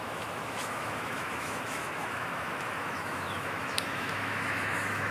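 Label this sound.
ambience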